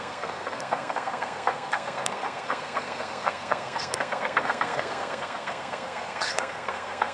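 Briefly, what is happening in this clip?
Steady outdoor worksite noise with many small irregular clanks and clicks, typical of a tracked excavator working at a distance.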